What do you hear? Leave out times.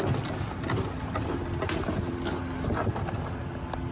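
Hand ratchet, socket and extension worked against a tight, factory-torqued transfer case fill bolt: scattered metal clicks and clanks of the tools, with a few louder bouts of scraping and rattling.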